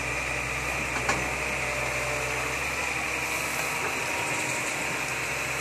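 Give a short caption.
Diesel engine of a Sumitomo long-reach excavator running steadily under load as the boom swings the bucket.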